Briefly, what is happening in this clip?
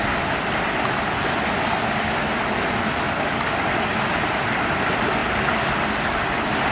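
Steady outdoor rushing noise at an even level, with no distinct events.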